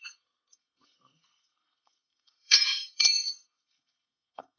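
Two sharp metal clinks about half a second apart, each with a short ringing tone, from a hammer striking metal tools, with a few faint knocks near the end.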